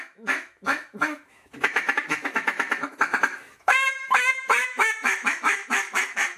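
RNT Mondo single-reed duck call blown in mallard-style quacks: three runs of rapid quacks, about five a second, with short pauses between. The caller feels it has lost its bottom end and suspects a short reed; the reed is chipped, missing about a 32nd of an inch.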